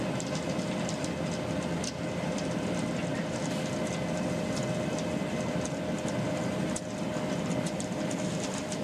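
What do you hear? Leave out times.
Wirtgen W220 cold milling machine grinding off an asphalt layer: a loud, steady machine drone with a constant whine, full of the crunching clatter of broken asphalt as the milled material is conveyed into a tipper truck.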